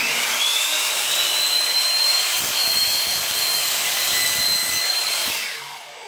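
Skil 3316 10-inch compound miter saw starting up with a rising whine, held at full speed while the blade is lowered through a piece of compressed-cardboard trim, then released about five and a half seconds in and winding down.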